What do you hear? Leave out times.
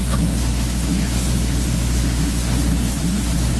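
Steady electrical hum with a layer of hiss, the background noise of a live microphone and sound system with no one speaking.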